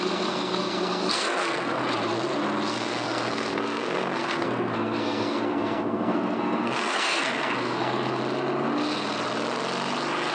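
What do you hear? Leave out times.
NASCAR stock car's V8 engine being revved, its pitch climbing and falling back over and over.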